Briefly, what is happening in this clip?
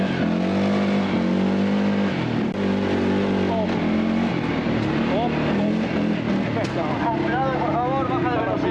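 CFMoto CForce ATV's single-cylinder engine under way on a rough dirt trail, its pitch rising and falling again and again with the throttle.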